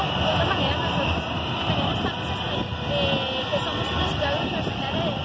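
A woman talking in Spanish over a steady low rumble.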